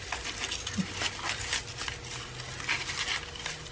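Paper and twine rustling with small scattered ticks as fingers pick at the knot of a twine-tied bundle of old papers.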